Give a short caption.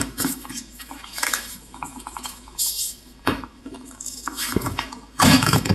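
Plastic pry pick and suction cup working at the edge of a phone's glass back plate: a string of small clicks and scrapes as the heat-softened adhesive is pried apart.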